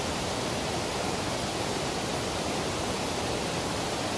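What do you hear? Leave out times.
Waterfall rushing steadily: an even, unbroken noise of falling water, deepest and strongest in the low and middle range.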